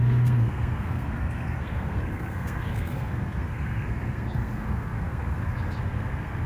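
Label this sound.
ambient noise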